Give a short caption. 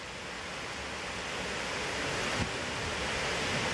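Overflowing reservoir dam: floodwater rushing in a steady, even sheet over the spillway crest, slowly growing louder, with wind buffeting the microphone.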